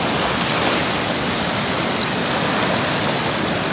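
Small sea waves breaking and washing in at the shoreline: a steady, even hiss of surf.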